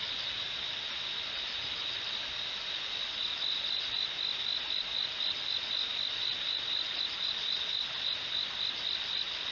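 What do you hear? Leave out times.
Insect chirping.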